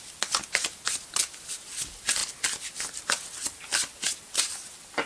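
Tarot deck being shuffled by hand: a fairly quiet run of quick, irregular card snaps and flicks.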